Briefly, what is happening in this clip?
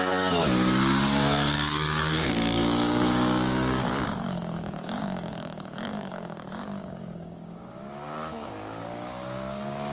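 Tao Tao DBX1's oil-cooled 140cc single-cylinder dirt-bike engine revving as the bike is ridden.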